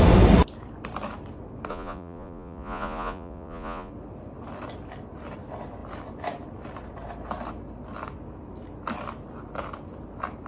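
Busy background noise that cuts off abruptly under half a second in, giving way to a quiet room with scattered, irregular small clicks and crackles, which stop shortly before the end.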